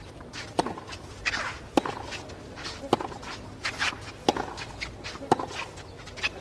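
Tennis rally on a clay court: the ball struck back and forth by racquets about once a second, as sharp pops, with the players' footsteps on the clay between hits.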